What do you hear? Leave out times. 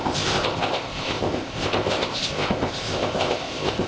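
Toyama Chihō Railway electric train running at speed, heard from inside the passenger car: continuous running rumble with wheels clicking over rail joints.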